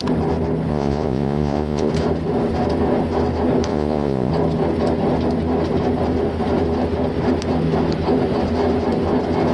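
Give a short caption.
Six-seat detachable gondola cabin running along its haul rope, a steady mechanical hum and rumble heard from inside the cabin.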